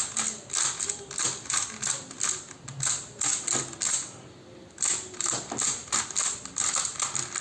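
Plastic bandaged 3x3 puzzle cube being scrambled by hand: quick clicking and clacking of its layers turning, several turns a second, with a short pause about four and a half seconds in.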